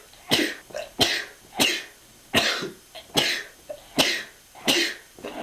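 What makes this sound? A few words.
sneeze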